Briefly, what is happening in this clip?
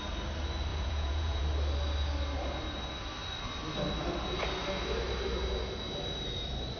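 Eachine E129 micro RC helicopter in flight: a steady high-pitched whine from its motor and rotors.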